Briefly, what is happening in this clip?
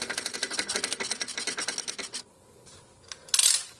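Ratchet head of a torque wrench clicking in runs of quick strokes as the wheel hub assembly's mounting bolts are turned down and torqued.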